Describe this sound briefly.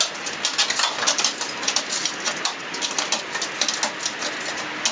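Old headliner and brittle roof insulation being torn away from the inside of a van's steel roof.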